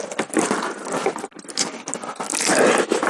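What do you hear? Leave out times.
Close-miked eating sounds of rice and chicken curry eaten by hand: chewing and mouth smacks with fingers squishing rice, a dense run of short, irregular clicks.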